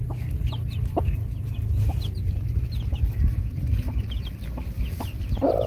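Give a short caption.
Chickens clucking among feeding puppies, over many small clicks and crunches of the puppies eating from a plastic bag.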